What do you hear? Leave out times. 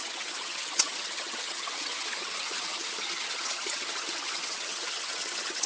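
Small shallow stream running steadily over stones.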